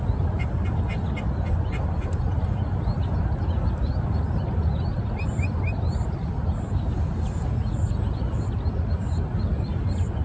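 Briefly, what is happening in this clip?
Short animal calls repeating in clusters over a steady low rumble.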